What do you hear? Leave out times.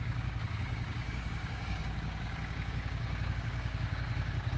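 2012 Ducati Multistrada 1200's Testastretta L-twin engine idling steadily.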